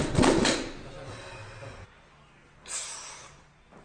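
A 160 kg barbell loaded with rubber bumper plates landing on a rubber gym floor after a deadlift set: a quick run of heavy thuds and clanks as it bounces and settles, dying away within the first second. A short hiss-like noise comes about three seconds in.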